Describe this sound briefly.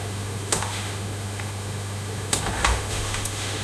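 Scattered light clicks from computer input as the presenter scrolls through terminal output.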